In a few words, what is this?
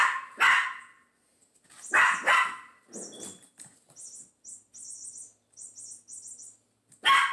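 dog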